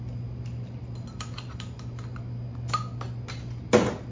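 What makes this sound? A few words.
bottles and roasters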